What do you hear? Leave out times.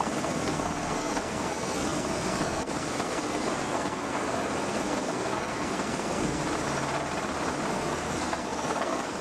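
Steady rushing noise with a low rumble, as of wind and engines aboard a ship under way at sea.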